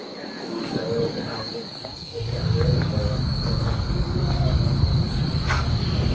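Crickets trilling steadily at night, one unbroken high-pitched tone. A low rumble comes in about two seconds in, with a few faint clicks near the end.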